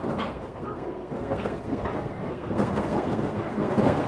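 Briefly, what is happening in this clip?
JR Kyushu 305 series electric train running, heard from inside a motor car.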